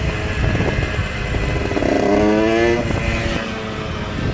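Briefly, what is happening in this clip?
Moped engine accelerating up through the gears, its pitch climbing in about six rising runs that drop back at each shift, over steady wind rush on the microphone.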